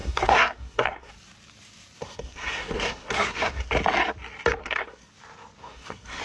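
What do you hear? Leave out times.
A knife sawing through crusty Italian loaves on a wooden board.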